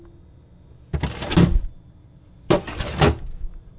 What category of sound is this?
Sound effects > Objects / House appliances